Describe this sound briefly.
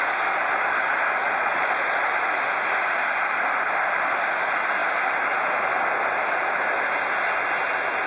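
Boeing 747-400's four Rolls-Royce RB211 turbofans running as the jet taxis close by.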